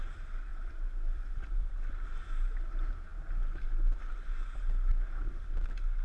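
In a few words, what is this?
paddling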